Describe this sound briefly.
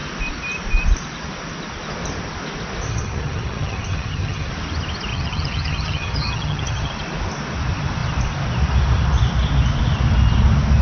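Outdoor ambience of songbirds singing short trilled phrases over and over.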